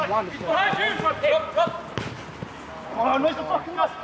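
Men shouting and calling to each other in a five-a-side football game, with the sharp thud of the ball being kicked about halfway through.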